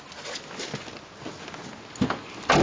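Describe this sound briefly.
Van door handle and latch being worked: a run of clicks and knocks.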